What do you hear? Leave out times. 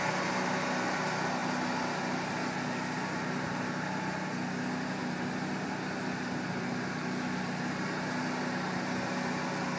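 Engine of a Somero S-840 laser screed running steadily with an even hum as the machine drives across a rebar mat.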